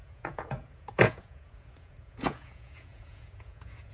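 Craft scissors handled and set down on a cutting mat: four short sharp clicks and knocks, the loudest about a second in.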